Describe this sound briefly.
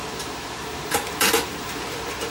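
Small clicks and taps of a hand screwdriver and metal parts as screws are fitted to hold a TV/VCR power transformer in place.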